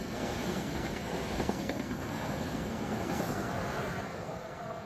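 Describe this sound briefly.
A passenger train's coaches passing at speed on the near track, a steady loud rush of wheels on rail.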